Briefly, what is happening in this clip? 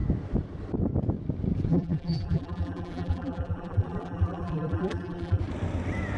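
A motor vehicle running as it moves along a road, with gusty wind buffeting the microphone over a steady low rumble.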